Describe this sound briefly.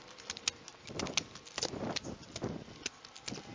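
Tree climber's gear on the trunk: a rapid, irregular run of sharp knocks and metallic jingling from clipped-on hardware and boots working against the bark as he moves.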